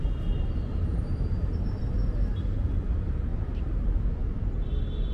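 Steady low rumble of city street traffic, with faint thin high-pitched tones near the start and again near the end.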